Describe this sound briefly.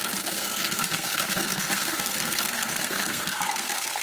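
Water from an outdoor standpipe tap pouring steadily into a plastic bucket of water, splashing as leafy greens are rinsed under the stream.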